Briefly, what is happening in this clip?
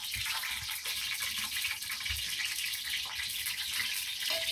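Steady hiss with fine crackling from a wood fire burning in a stove under a steaming pot.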